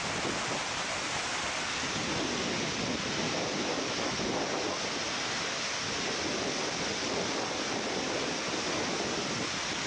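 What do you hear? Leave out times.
River water rushing out through an opened dam gate and churning below it, a steady loud rush, with the gate opened to pass ice downstream.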